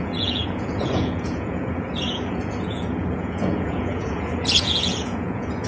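Pet budgerigars chirping in their cage: short high chirps now and then, with a louder burst of chirping about four and a half seconds in, over a steady low background noise.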